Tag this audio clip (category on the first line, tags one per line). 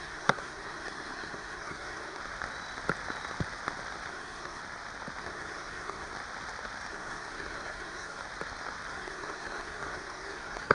Soundscapes > Nature
modified-soundscape
artistic-intervention
nature
alice-holt-forest
data-to-sound
weather-data
natural-soundscape
Dendrophone
sound-installation
field-recording
phenological-recording
soundscape
raspberry-pi